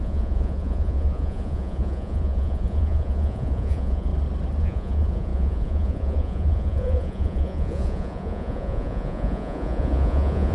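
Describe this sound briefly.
Scania N94UD double-decker bus's five-cylinder diesel engine heard from inside the lower-deck saloon while the bus drives.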